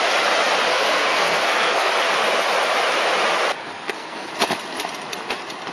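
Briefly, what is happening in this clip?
Fast-flowing river rushing over rocks, a steady hiss of water.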